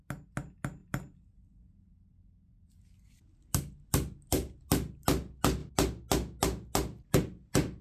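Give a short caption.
Hammer striking metal: a short quick burst of taps on an anvil.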